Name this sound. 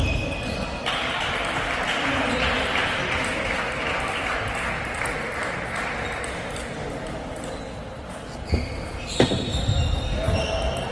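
table tennis ball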